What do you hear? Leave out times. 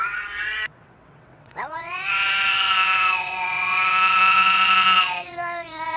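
A cat gives a short meow that rises in pitch. After a pause, two long, loud, drawn-out yowls follow almost back to back and cut off suddenly.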